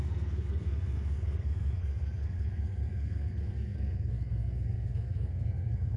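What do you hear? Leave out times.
Supercharged V8 car engine and exhaust running at a steady cruise: a loud, deep, even rumble without big rises or falls in revs.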